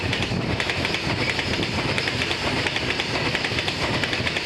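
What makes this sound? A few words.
freight train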